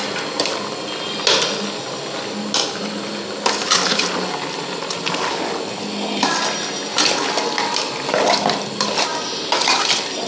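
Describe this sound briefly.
Metal ladle knocking and scraping against a metal cooking pot as a chunky duck curry is stirred, in irregular clanks over a steady sizzle from the hot pot.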